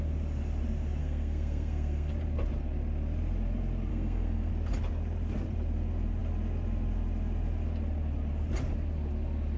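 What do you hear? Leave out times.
Doosan DX55 mini excavator's diesel engine running steadily under working load while the bucket digs a trench, heard from the operator's cab, with a few short sharp knocks scattered through it.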